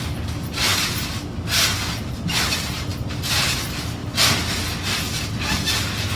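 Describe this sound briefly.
Trampoline being bounced on.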